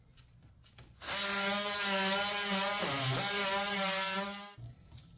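DeWalt oscillating multi-tool running as it cuts into pink foam insulation board, a steady buzzing whine over a hiss. It starts about a second in, dips briefly in pitch partway through, and stops sharply after about three and a half seconds.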